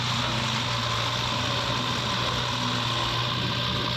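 Diesel engines of an Eicher 485 tractor and a JCB 3DX backhoe loader running steadily under load: the backhoe is pushing a loaded trolley that is stuck in sand while the tractor pulls it.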